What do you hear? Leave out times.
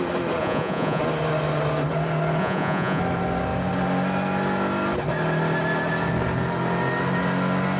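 MINI John Cooper Works race car's turbocharged four-cylinder engine heard from inside the cabin, pulling hard under acceleration with its pitch climbing steadily.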